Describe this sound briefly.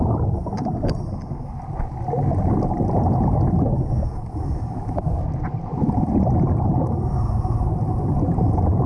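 Muffled underwater rumble as heard by a camera in a waterproof housing.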